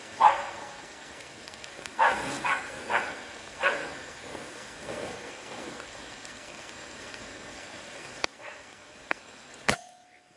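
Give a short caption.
Footsteps rustling and crackling through ferns and leaf litter.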